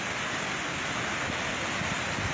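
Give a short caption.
Tall waterfall plunging down a rock face onto rocks and a pool: a steady, even rush of falling water.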